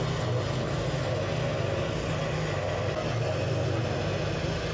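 Mastercraft scroll saw running steadily, its reciprocating blade cutting a circular hole in a 5/8-inch melamine board.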